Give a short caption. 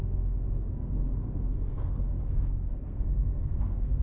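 Heavy truck's diesel engine and tyres heard from inside the cab while cruising on the highway: a steady low drone with road noise.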